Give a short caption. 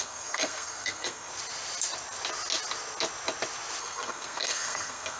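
A dozen or so sharp metal clicks and clinks, scattered irregularly, as steel gears and a shaft from a Peerless MST transaxle are handled and fitted together.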